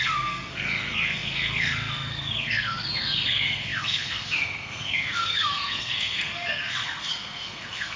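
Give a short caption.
A dense chorus of many birds chirping, overlapping quick downward-sweeping calls repeated without a break.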